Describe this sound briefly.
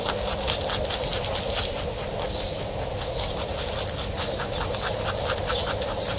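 Pet rabbit chewing and crunching kale leaves.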